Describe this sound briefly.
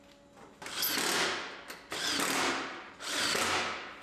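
Two sharp clicks.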